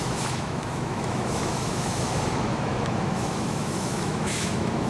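Engine of a propane-fuelled Hyster forklift running with a low, steady hum, with a few short hisses over it.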